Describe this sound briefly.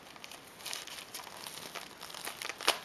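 Packaging wrapper crumpled and crinkled by hand as it is pulled open.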